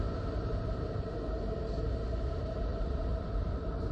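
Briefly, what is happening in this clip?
The so-called sound of Neptune: NASA Voyager space data turned into audio. It is a steady, deep rumbling drone with a few faint held tones above it.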